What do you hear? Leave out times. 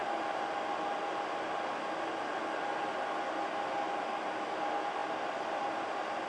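Multirotor drone's propellers whirring steadily, a constant hiss with a steady mid-pitched whine that wavers a little.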